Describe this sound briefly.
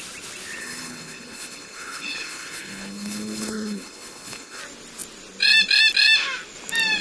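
Red-tailed black cockatoos calling on and off with short, harsh, grating calls.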